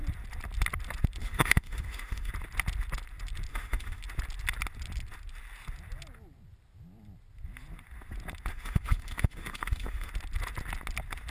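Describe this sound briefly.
Handling noise from a camera strapped to a Rhodesian ridgeback as it plays and runs in snow: constant knocking and low rumbling as its body jolts and rubs the housing.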